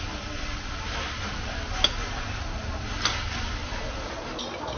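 Knives and forks clinking and tapping on ceramic plates: several separate light clicks over a steady low hum.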